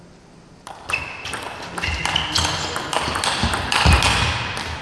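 Table tennis rally: the celluloid ball clicking off the rackets and the table in quick succession for about four seconds, then one louder, sudden sound near the end.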